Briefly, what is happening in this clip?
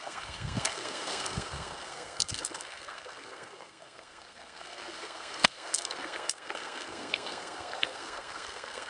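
Bare-hand karate strikes on beach stones during stone breaking.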